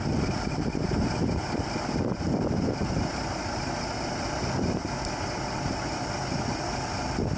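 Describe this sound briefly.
Scania R480 truck's six-cylinder diesel engine running steadily at idle while driving the hydraulics that raise the Multilift hook arm, with irregular low thumps and surges over the engine note.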